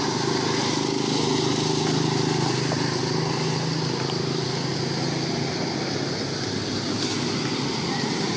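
A motor vehicle's engine drones steadily, strongest in the first half and then fading.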